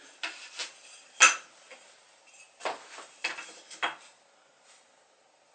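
A ruler and a carpenter's square set down and moved on a plywood board on a wooden workbench: a series of sharp clacks and knocks, the loudest about a second in, then a cluster of them about two and a half to three and a half seconds in.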